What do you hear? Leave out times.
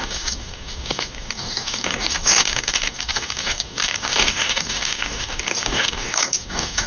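Plastic sanitary-pad packaging crinkling and rustling as it is handled, with several sharper crackles scattered through.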